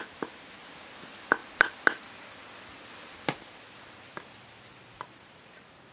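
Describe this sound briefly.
Knife chopping raw chicken on a wooden cutting board to mince it.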